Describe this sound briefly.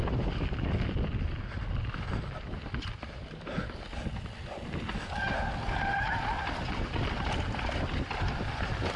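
Wind buffeting the microphone while a mountain bike rolls fast down a steep dirt trail, the bike rattling with scattered knocks over bumps.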